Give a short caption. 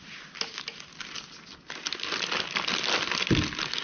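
A clear plastic bag crinkling as it is handled.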